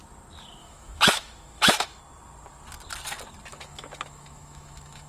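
Lancer Tactical M4 airsoft electric rifle firing two single shots about half a second apart, followed by a few faint clicks.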